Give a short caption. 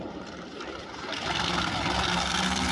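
Nitromethane-burning supercharged Hemi V8 Funny Car engines running loud at the drag strip, mostly during tire-smoking burnouts.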